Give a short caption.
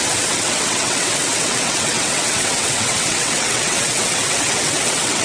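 Steady rush of Geta Falls' twin cascades plunging into a rocky pool, with the stream running over boulders.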